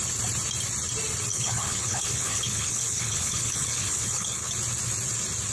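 Dried red chilies sizzling in hot oil in a wok: a steady high hiss with a handful of small sharp pops in the first half, over a low steady hum.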